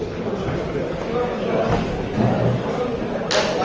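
Voices and chatter in a large hall, with one sharp strike about three and a half seconds in that rings briefly, plausibly the boxing bell signalling the start of a round.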